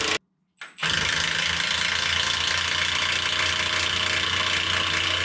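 Cordless impact wrench running steadily, spinning the threaded rod of an internal coil-spring compressor as a front coil spring is worked into the control arm. The sound breaks off for a moment just after the start, then runs on unchanged.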